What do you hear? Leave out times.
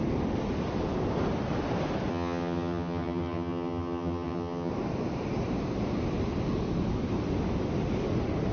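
Sea waves breaking and washing over a rocky reef shore: a steady, loud rush of surf.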